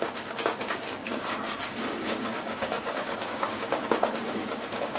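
Shaving brush working lather over a bearded face and neck: faint, irregular soft swishing and squishing.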